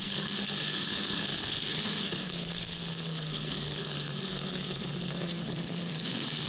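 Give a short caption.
Motor vehicle engine running at road speed, its pitch rising and falling as it works through a run of bends, over wind and road noise that swells and fades.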